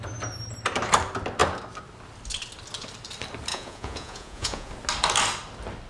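Light clicks and knocks of small objects being handled: a quick cluster about half a second in, a few softer ones later, and a brief scratchy sound past the halfway mark.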